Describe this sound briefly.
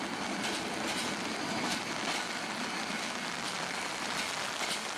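Passenger train coaches rolling away on broad-gauge track: a steady hiss and rattle of wheels on the rails that fades as the train recedes.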